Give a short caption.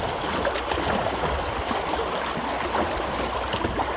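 Choppy river current rushing around a plastic kayak.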